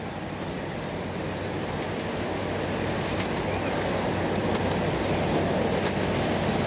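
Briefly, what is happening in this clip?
Preserved diesel locomotive and its train approaching.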